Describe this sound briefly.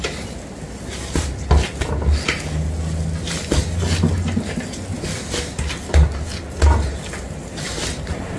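Hands kneading bread dough on a silicone baking mat: soft low thumps and rubbing as the dough is pressed and pushed against the mat, coming in scattered strokes.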